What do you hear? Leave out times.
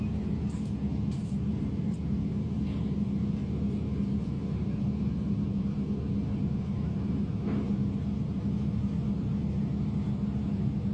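Steady low mechanical drone that holds even throughout, with a strong hum near the bottom of the range.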